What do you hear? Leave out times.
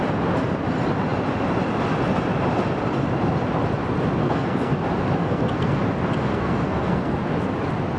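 Chicago 'L' elevated train running along its steel elevated track: a steady, loud noise of wheels on rail, with a faint high squeal now and then.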